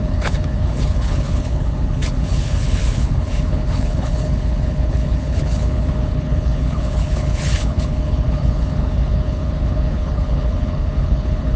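Steady low rumble of a running vehicle engine with a constant hum, heard from inside the vehicle, with two brief hisses about three and eight seconds in.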